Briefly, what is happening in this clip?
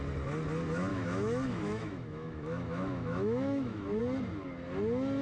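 Lynx Boondocker snowmobile's 850 E-TEC two-stroke engine under way in deep snow, its revs rising and falling over and over as the throttle is worked.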